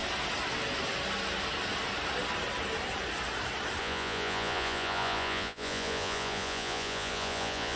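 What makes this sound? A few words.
background noise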